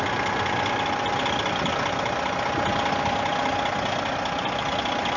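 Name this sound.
truck engine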